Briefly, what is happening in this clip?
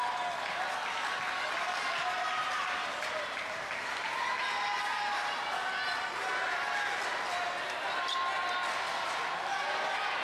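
Table tennis ball bouncing on a bat and table and being struck in a rally, over crowd voices in a large arena.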